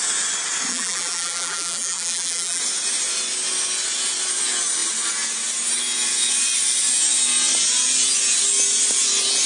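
A power tool abrading steel, cleaning up the metal of an engine stand frame: a loud, steady, harsh hiss with no stroke rhythm. A few sharp clicks near the end.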